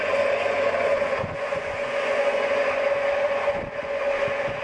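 Small motor of a model helicopter running with a steady whir and one strong humming tone, its rotor spinning; the level dips briefly twice.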